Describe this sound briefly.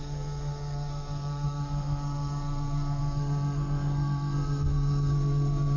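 Waste compactor container's hydraulic drive running with a steady hum that grows louder as it works.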